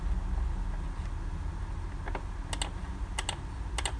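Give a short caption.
Computer mouse clicks: about a dozen short, sharp clicks, several in quick pairs, over a faint steady low hum.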